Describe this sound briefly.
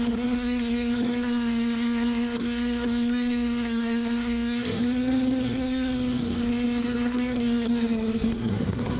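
Electric motor and propeller of an FPV model aircraft, heard from its onboard camera: a steady buzzing whine that wavers slightly in pitch.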